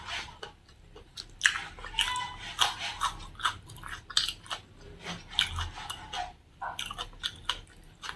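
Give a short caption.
Close-miked chewing of grilled chicken, with a steady run of short wet mouth clicks and smacks as the meat is picked off the bone by hand and eaten.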